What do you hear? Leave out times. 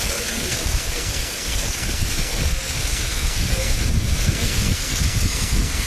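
Heavy rain falling steadily on a street.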